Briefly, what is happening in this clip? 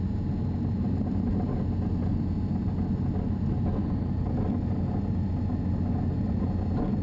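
Diamond DA-20 light aircraft's piston engine and propeller running steadily, heard from inside the cockpit as a loud, even drone.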